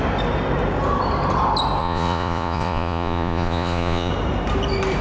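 Badminton play on an indoor court: sharp racket strikes on the shuttlecock and short squeaks of shoes on the court floor, over a steady background hum.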